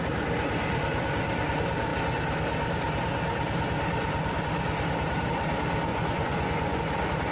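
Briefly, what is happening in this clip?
Engine-driven mobile rice mill running steadily under load, the engine and the hulling and polishing machinery droning together as grain streams through.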